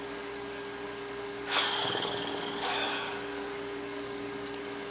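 A steady electrical hum throughout. About two seconds in comes a sharp breath through the nose, followed about a second later by a softer breath out.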